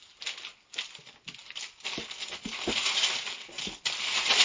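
Plastic snack wrappers crinkling and rustling with scattered sharp clicks as a hand rummages through a pile of packaged sweets. The sound grows denser and louder from about two seconds in.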